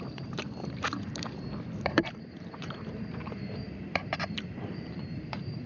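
Chopsticks clicking and scraping against an aluminium mess tin of noodles in short scattered clusters, over a steady high drone of crickets.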